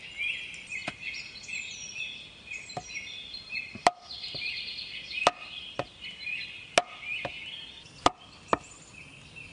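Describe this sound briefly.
Sharp wooden knocks of a sharpened log stake being driven into clay soil, a few scattered ones.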